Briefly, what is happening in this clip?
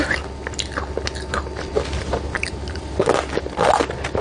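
Dried banana chips being bitten and chewed with loud, irregular crunches, picked up close by a clip-on microphone.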